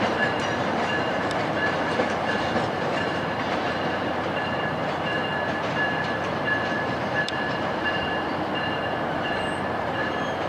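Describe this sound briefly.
Three-car Union Pearson Express diesel multiple unit rolling over the station's switches.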